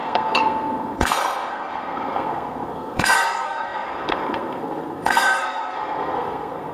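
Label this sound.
pistol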